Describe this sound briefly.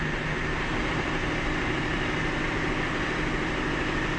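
A vehicle's engine running steadily while driving, heard from inside the cab.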